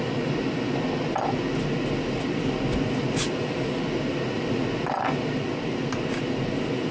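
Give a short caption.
End-cutting pincers pulling rusty nails out of a hatchet's wooden handle.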